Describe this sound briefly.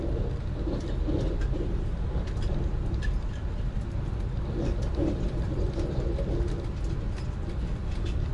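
Steady low rumble of a Lastochka (Siemens Desiro RUS) electric train running along the line, heard inside the carriage, with faint scattered clicks over it.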